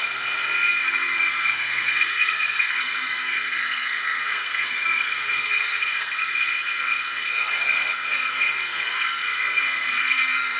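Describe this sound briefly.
Blade mCX2 micro coaxial RC helicopter in flight: its small electric motors and counter-rotating rotors make a steady, high-pitched whine that wavers and dips in pitch briefly a couple of times.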